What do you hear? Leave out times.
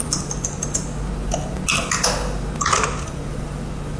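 Computer keyboard keystrokes, tapped in short irregular runs with pauses between them as a command is typed.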